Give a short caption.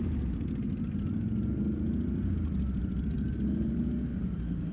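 Can-Am Renegade XMR 1000R ATV engines running at working throttle while wading through a creek, with water sloshing and spraying around the machines.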